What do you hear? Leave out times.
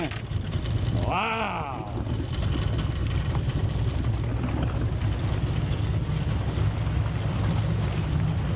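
A boat's engine runs steadily under a handful of short, excited shouts from the people on board as a fish is reeled in and netted.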